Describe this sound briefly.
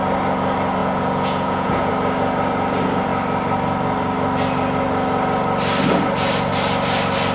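Small portable air compressor running with a steady drone.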